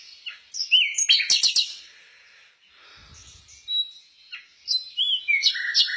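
Small songbird held in the hand singing: a burst of rapid chirps and whistled notes about a second in, then a second burst of whistles and buzzy chirps from about four seconds.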